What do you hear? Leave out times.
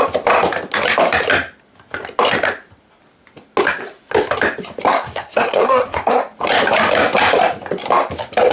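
Plastic sport stacking cups clattering on a stacking mat as they are rapidly stacked up into pyramids and brought back down.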